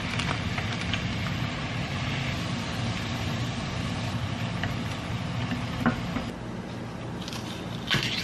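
Water at a rolling boil in a shallow pan over a gas burner, a steady bubbling hiss. Near the end, a kitchen knife cuts a stalk of Korean green onion (daepa) on a wooden cutting board, with one sharp knock and a few lighter clicks.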